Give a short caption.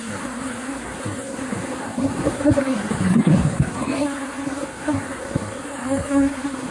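Honeybees buzzing in a steady drone, a colony stirred up as its nest in a tree trunk is opened and the comb cut out. A few short knocks from handling.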